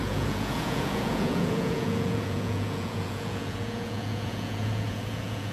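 A steady mechanical hum and rush, with a low drone that grows stronger about halfway through.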